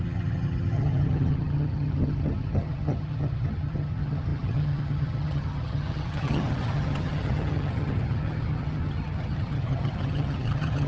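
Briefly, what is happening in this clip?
Engines of hot rods and custom cars driving past one after another at low speed.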